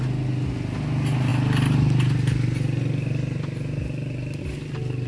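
An engine running steadily with an even low hum, growing louder to a peak a little past halfway and then easing off.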